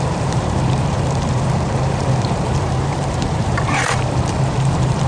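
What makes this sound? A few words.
air rifle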